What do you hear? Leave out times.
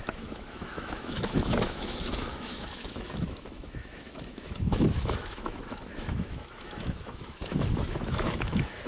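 Mountain bike descending a dirt trail: tyres rolling over the ground, with short knocks and rattles from the bike over bumps, under heavy wind buffeting on the microphone.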